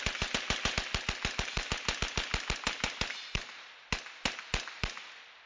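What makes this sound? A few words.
carbine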